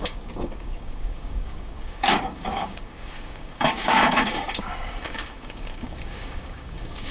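Metal tableware clinking: a few separate knocks and clinks against a stainless steel plate, the loudest about four seconds in with a brief ring.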